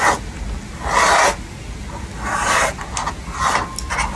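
Paintbrush strokes scratching across the painting surface: about five separate short, dry rasping swishes, irregularly spaced.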